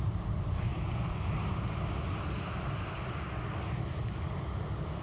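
Loud wind rumble buffeting the microphone over the steady hiss of sea waves breaking against breakwater boulders.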